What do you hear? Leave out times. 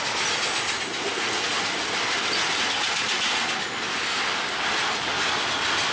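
Freight cars of an intermodal stack train rolling past: steady rumble and hiss of steel wheels on rail with rapid clicking over the rail, and a few brief high wheel squeals.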